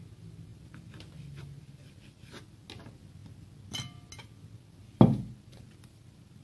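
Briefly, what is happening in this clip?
Knife tapping and scraping on a wooden cutting board as soft dough is cut into portions, with small handling knocks. A short ringing clink.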